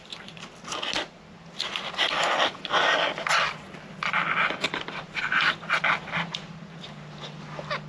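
Plastic wiring-harness connectors being handled and plugged together: rustling and scraping of plastic and wires in short clusters, with a sharp click about a second in.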